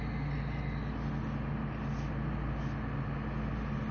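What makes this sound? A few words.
chainsaw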